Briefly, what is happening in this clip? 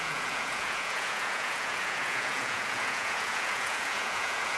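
A large concert-hall audience applauding.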